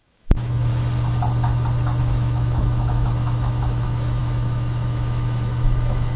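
A steady low hum with hiss cuts in suddenly about half a second in and holds at an even level.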